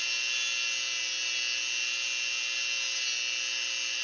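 Dremel rotary tool running at a steady high speed with an even whine, carving vent stubs and flashing off a clear resin casting that is still soft and rubbery.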